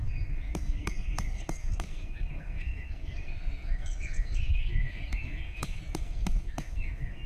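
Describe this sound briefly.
Sharp taps of a metal chisel being struck into a wooden board, coming in clusters of several quick strikes with pauses between. Birds chirp throughout.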